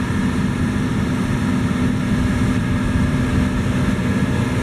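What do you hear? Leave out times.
Case IH STX 620 Quadtrac tracked tractor's diesel engine running steadily under load as it pulls a six-furrow plough.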